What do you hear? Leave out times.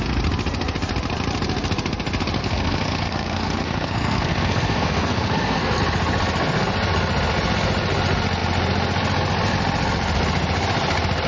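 Tractor diesel engine running steadily and loudly under load as it tows a heavily loaded rig.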